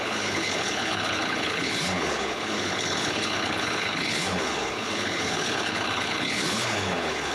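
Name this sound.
scooter engine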